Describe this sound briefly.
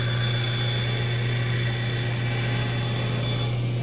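Bandsaw running with a steady motor hum while its blade cuts a circle in plywood, the board turned on a pivot jig.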